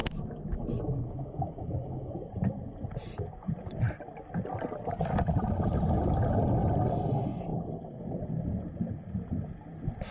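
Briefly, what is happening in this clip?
Underwater sound picked up by a diver's camera: a loud, low rush of moving water that swells and fades, broken by a few short bursts of higher hiss, with faint high chirping glides coming and going.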